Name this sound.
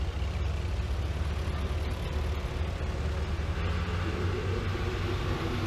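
tractor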